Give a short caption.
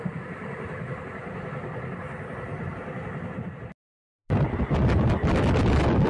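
Moving express train heard from an open window.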